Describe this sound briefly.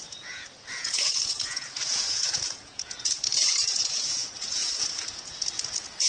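Wood fire under a cooking pot crackling and hissing in repeated bursts, with sharp pops.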